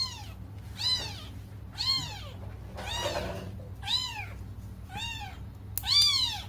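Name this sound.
kitten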